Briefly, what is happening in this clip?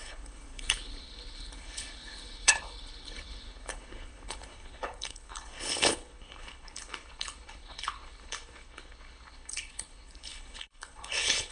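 Close-up eating sounds of dahi golgappa being bitten and chewed: crisp puri shells filled with yogurt and chutney crunching in the mouth, with many sharp crunches between wetter chewing.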